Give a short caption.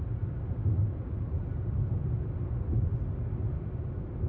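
Tyre noise of a car on concrete highway pavement, heard inside the cabin.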